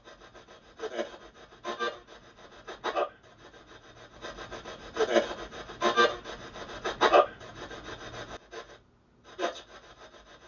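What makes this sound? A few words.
static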